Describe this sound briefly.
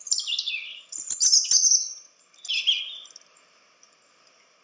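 Wild songbirds chirping and calling in short, high notes with pauses between them.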